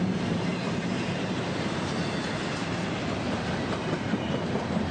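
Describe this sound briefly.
Double-stack intermodal container train rolling past close by: a loud, steady rumble and clatter of steel wheels on the rails under the loaded well cars.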